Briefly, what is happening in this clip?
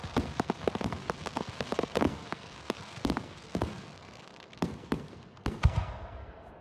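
Fireworks display.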